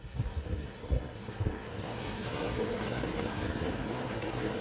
Sound effects > Vehicles
tram approaching medium speed
Tram approaching to pass by on a nearby road, at medium speed. Recorded on a walkway next to the tram track, using the default device microphone of a Samsung Galaxy S20+. TRAM: ForCity Smart Artic X34